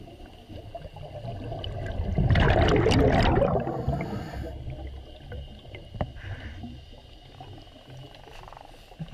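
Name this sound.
water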